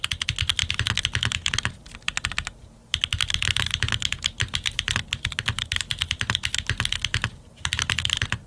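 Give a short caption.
Fast, continuous typing on a custom mechanical keyboard with lubed Durock Sunflower switches, an FR4 plate and GMK Deepwell ABS keycaps: a dense, steady run of keystroke clacks.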